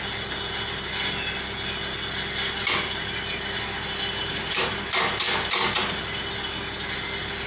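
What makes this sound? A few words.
clicks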